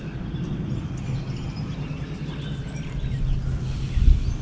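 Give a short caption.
Small birds chirping and singing, scattered short high calls over a steady low hum, with a few brief low knocks close by.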